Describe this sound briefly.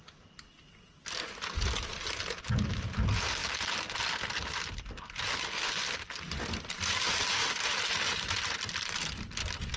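Hands and loose metal parts rustling and scraping in a van's engine bay as parts around the cylinder head are worked loose, in irregular bursts.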